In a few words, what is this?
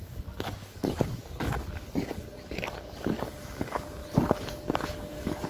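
footsteps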